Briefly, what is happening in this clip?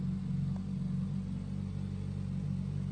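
Suzuki GSX-S1000GT motorcycle's inline-four engine idling steadily, with an even low exhaust note.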